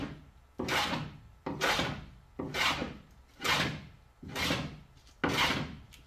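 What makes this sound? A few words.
hand plane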